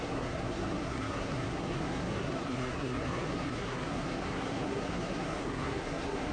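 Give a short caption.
Steady drone of a coach's engine.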